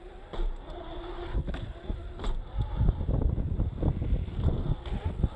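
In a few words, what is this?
wind noise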